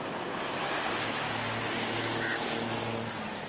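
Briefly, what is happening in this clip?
Steady rush of wind and sea surf.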